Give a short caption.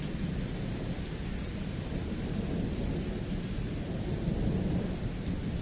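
Thunder rumbling on and on in a close thunderstorm.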